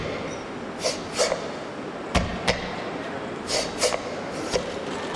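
Performance soundtrack: a steady noisy rushing texture punctuated by sharp percussive hits at irregular intervals, about nine in all.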